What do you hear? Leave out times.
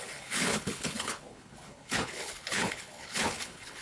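Snow shovel scraping and scooping snow in irregular strokes, with sharp scrapes and knocks.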